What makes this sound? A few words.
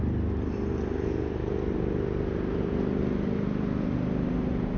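engine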